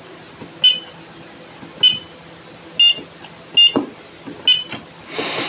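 ISDT C4 EVO battery charger beeping at button presses: five short, high beeps about a second apart. Near the end comes a brief scraping rustle as a cylindrical battery cell is pulled from its charging slot.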